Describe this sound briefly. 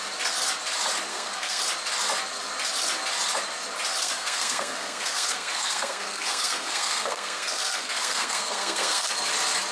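Clockwork mechanism of a kinetic sculpture running: gears and ratchets make a steady, rapid clicking, with a few faint steady tones under it.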